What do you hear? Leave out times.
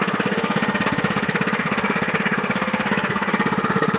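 Ousen 6.5 hp single-cylinder four-stroke gasoline engine running at a steady speed through a newly made long straight exhaust pipe. It makes a loud, rapid, even beat of exhaust pulses.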